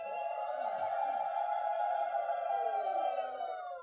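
Conch shell (shankha) blown in one long, steady note that sags in pitch as it dies away near the end, with a fainter, lower note sliding down beneath it.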